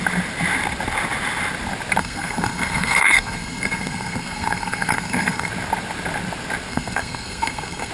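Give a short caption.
Muffled underwater noise inside a crab pot on the sea floor, heard through a sealed camera housing.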